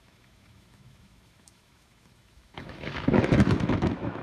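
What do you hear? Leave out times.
Loud booming thunder.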